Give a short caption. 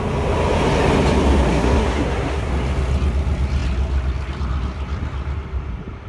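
Pair of SSR T class diesel-electric locomotives running light engine.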